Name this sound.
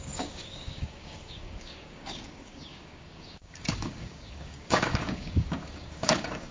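footsteps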